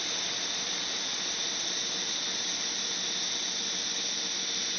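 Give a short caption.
CNC milling machine spindle running a 1/16-inch end mill through brass on the final pass of a cam groove: a steady high-pitched whine with cutting hiss.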